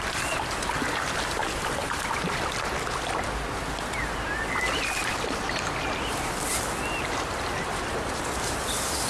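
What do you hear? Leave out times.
Outdoor riverbank ambience: scattered light ticks and rustles.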